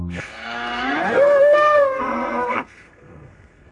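A single long cow moo that rises in pitch, holds, then fades out about three seconds in.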